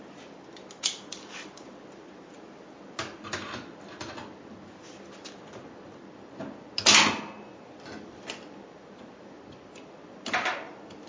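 A handful of scattered metal clicks and clanks as locking pliers grip and work a washing machine's suspension rod, with a louder clatter about six and a half seconds in.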